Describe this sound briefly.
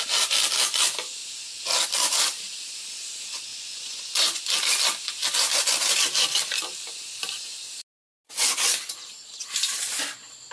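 Machete blade scraping and striking green bamboo poles in bursts of rasping strokes and short knocks, over a steady chorus of crickets and other insects.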